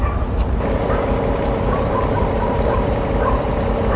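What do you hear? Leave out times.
Street noise with vehicle engines running, a low rumble.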